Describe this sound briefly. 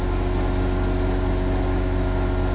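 Heavy machinery running while a cable drum is hoisted on a crane.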